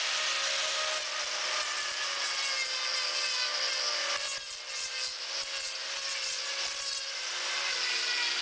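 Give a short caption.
Angle grinder fitted with a hoof-trimming disc running steadily and grinding down a cow's hoof horn: a continuous motor whine with rasping as the disc cuts.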